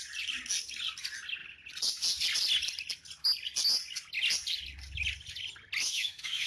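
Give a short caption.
Pet budgerigars chirping and chattering in a dense, almost unbroken stream of high calls, with a few short pauses.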